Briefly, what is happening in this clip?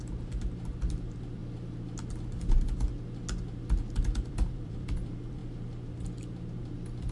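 Typing on a computer keyboard: scattered keystroke clicks in short, irregular runs, over a steady low hum.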